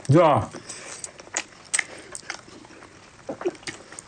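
Eating by hand: scattered small clicks and smacks of chewing and of fingers picking food off a plate, after one short spoken word near the start.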